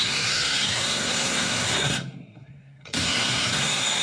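Power drill driving a bit on a hex extension into a broken-off bolt stub in a rusted cast-iron brake bracket. The motor whines up to speed, stops about two seconds in, then starts again a second later and speeds up once more.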